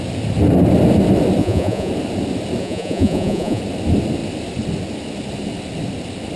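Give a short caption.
Thunder.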